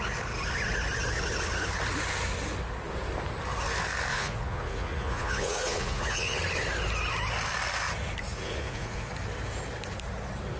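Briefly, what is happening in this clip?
Small electric RC car driving over leaf litter.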